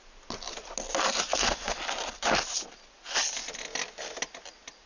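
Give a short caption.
Handling noise from a mobile phone being moved and propped in place: a string of knocks, clicks and rustling.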